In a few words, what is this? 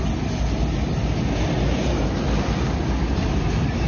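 freight train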